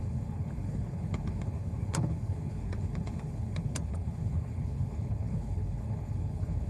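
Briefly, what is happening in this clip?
Steady low rumble of a passenger train running, heard inside the coach.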